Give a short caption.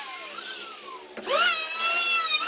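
Power tools working timber.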